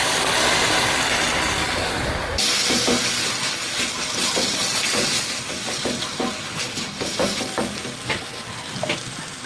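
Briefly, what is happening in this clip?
Diced raw chicken breast going into hot melted butter in a metal pan.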